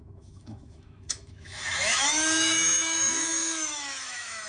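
Handheld power tool switched on briefly, with a click just before the motor comes on. The motor whines up to speed, runs steady for about two seconds, then winds down slowly, falling in pitch. Its owner says it makes a lot of noise.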